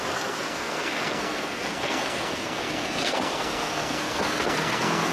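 Outboard-powered center-console boats running past at planing speed, their engine noise blended with the hiss of spray, wake and surf, and wind on the microphone. There are a few sharp splashes in the second half.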